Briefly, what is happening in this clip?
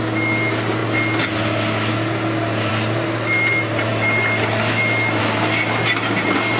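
Komatsu PC210LC excavator's diesel engine running under working load.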